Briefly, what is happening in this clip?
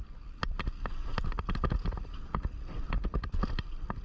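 Clatter of a loose GoPro mount on a mountain bike descending a dirt trail.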